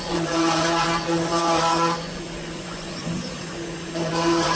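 Genmitsu 4040 Pro CNC router running a cutting program, its end mill routing 3 mm plywood over a steady motor whine. The cutting noise comes and goes: louder for about the first two seconds, quieter for a while, then louder again from about four seconds in.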